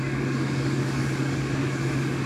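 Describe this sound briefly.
Steady machine hum with a low drone and an even airy hiss: a fan or blower motor running without change.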